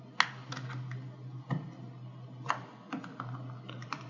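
Small plastic clicks and ticks as a metal pry tool works under a laptop key's plastic retainer clip on a Dell Inspiron 5590 keyboard to lift it off. Three sharper clicks come about a second apart, then a quick run of fainter ticks near the end.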